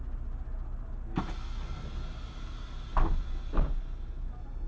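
Irisbus Crossway LE city bus, heard from on board: a steady engine and road rumble. A sharp knock comes about one and a half seconds in, and two heavy thumps a little over half a second apart come about three seconds in.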